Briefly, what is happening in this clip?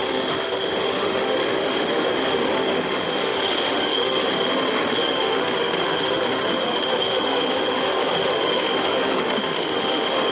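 English Electric Class 20 diesel locomotive D8188 working under power.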